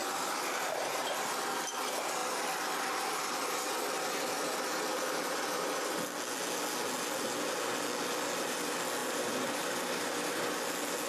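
Steady roar of a gas torch preheating a cast iron engine base to keep the weld from cracking, together with the crackle of a stick-welding arc on the cast iron.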